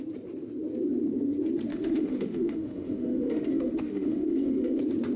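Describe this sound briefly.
A flock of fighter pigeons cooing together in a continuous, overlapping chorus, with scattered sharp clicks among it.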